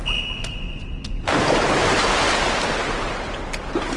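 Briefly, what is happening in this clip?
Swimming-pool water splashing and churning as a swimmer strokes through it.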